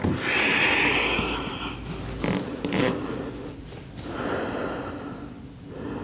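A person breathing slowly and audibly, several long breaths with the strongest about half a second in, while settling into child's pose. There are a few light knocks of body movement.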